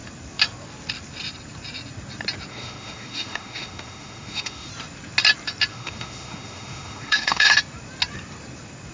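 Knife and fork clinking and scraping against a metal pan while cutting food: scattered sharp clicks, a short run of clinks about five seconds in, and the loudest burst of clatter about seven seconds in.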